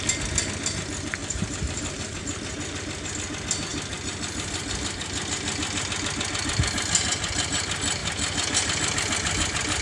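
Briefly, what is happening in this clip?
Hakotrac Hako V 490 compact tractor's engine idling steadily.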